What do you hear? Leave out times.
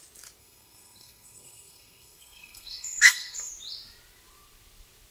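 Birds calling.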